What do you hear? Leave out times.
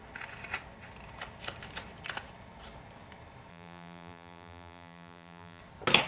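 Carving knife slicing thin shavings from a hand-held block of wood: scattered quiet clicks and short scrapes.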